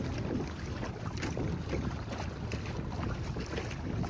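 Water rushing and splashing irregularly along the hull and outrigger float of a Hobie sailing kayak under way under sail, with wind buffeting the microphone.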